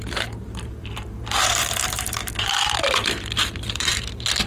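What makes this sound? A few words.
slime ingredients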